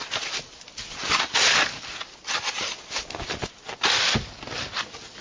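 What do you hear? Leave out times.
Snow shovel scraping and scooping snow in a few separate strokes.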